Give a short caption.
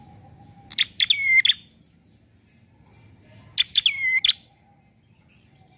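Prinia (prenjak) calling.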